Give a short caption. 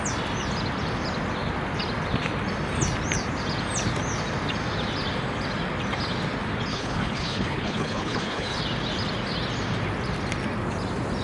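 Outdoor ambience: a steady background hum with many small birds chirping, and now and then a single sharp click.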